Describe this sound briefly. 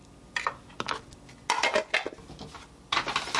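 Kitchen handling sounds: dishes, a glass cup and utensils clinking and being set down on a wooden cutting board and counter, a dozen or so sharp separate knocks spread through.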